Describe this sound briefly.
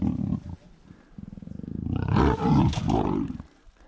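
Caged wild leopard growling in long, low, rasping bursts.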